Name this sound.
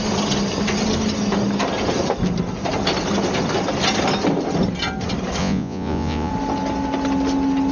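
garbage truck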